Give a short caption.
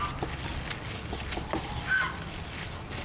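A few sharp chops of a cleaver on a wooden cutting board.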